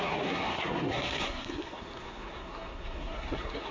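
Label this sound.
splashing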